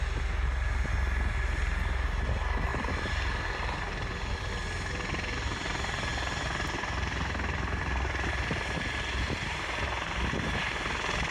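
Bell V-280 Valor tiltrotor running on the ground with its proprotors tilted upright in helicopter mode. It makes a steady rotor and engine noise with a high, even whine over a deep rumble.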